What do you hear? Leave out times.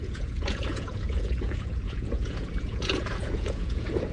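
Seawater sloshing and trickling among breakwater rocks.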